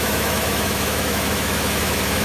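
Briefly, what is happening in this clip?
1998 Morbark 1300 tub grinder's diesel engine running steadily, a constant low hum that does not change.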